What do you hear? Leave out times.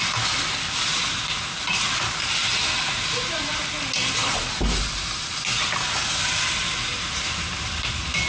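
Chicken pieces and onions sizzling in a stainless steel pot over a high flame without oil, stirred and turned with two wooden spatulas. Wood knocks against the pot now and then.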